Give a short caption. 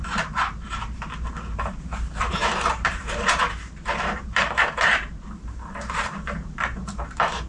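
Packing tape being peeled off the plastic body of a new Keurig coffee maker as hands work the machine: irregular crackly rustles and small scrapes.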